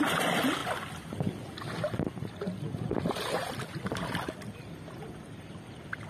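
A hooked fish thrashing and splashing at the water's surface as it is pulled to the bank. A loud burst of splashing at the start, a few sharp splashes around two and three seconds in, then quieter sloshing near the end.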